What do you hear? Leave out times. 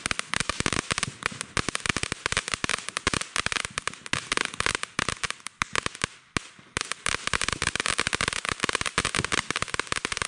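Consumer firework fountains burning.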